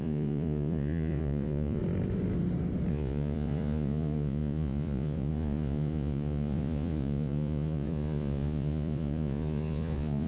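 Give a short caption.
Motorcycle engines running on a street ride, their pitch rising and falling with the throttle over a low rumble.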